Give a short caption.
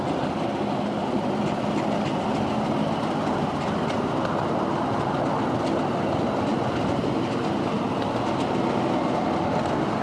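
A ride-on miniature railway train running along its track: the steady rumble and clatter of the small wheels on the rails.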